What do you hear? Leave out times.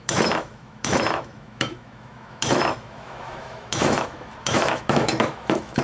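Hammer blows on a metal punch, driving the copper winding out of a microwave oven transformer's steel core held in a bench vise.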